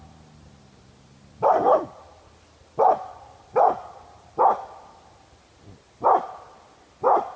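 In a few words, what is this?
dog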